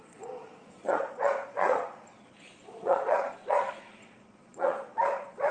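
A dog barking in three quick runs of three short barks each, with pauses of about a second between the runs.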